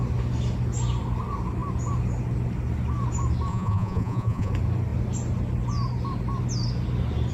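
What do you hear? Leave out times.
Birds chirping: repeated short high chirps that sweep downward, and quick stuttering trills, over a steady low hum.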